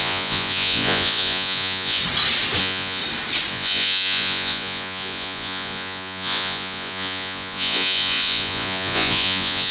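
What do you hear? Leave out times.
Servo cross-web labeller and packaging line running.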